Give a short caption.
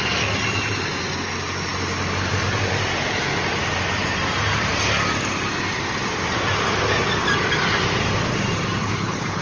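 Long passenger train hauled by an electric locomotive running past on an elevated track, heard as a steady rumble mixed with road traffic noise and vehicle horns.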